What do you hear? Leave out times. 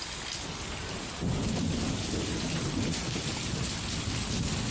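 Steady rain falling.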